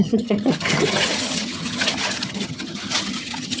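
The plastic film over a diamond painting canvas crinkling and rustling as the canvas is handled and lifted, with small crackles, fading toward the end.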